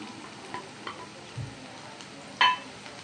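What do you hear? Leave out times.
Chopped onion, garlic and dried red chillies frying in oil in a non-stick pan, a faint steady sizzle, with a spatula stirring and scraping the pan in small clicks.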